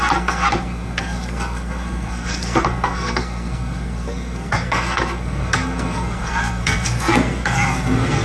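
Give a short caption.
Metal spoon stirring thick, freshly cooked tapioca-starch slime in a stainless steel bowl, scraping and clinking against the bowl's sides with several sharp knocks, over a steady low hum.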